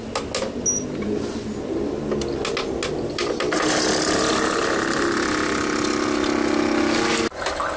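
Aquaguard AquaSure purifier's pump running with a steady hum and a hiss of water, starting about halfway through and cutting off suddenly near the end. A few sharp clicks come before it.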